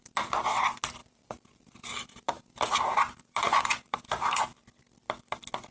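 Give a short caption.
Plastic spoon stirring and scraping sticky, half-formed slime of glue, shaving cream and contact solution in a bowl: a busy, irregular run of short clicks, scrapes and squelches.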